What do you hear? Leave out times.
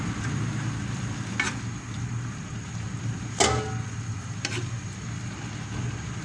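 Bihon rice noodles being stir-fried in a large metal wok: a steady sizzle and the scrape of a metal spatula turning the noodles.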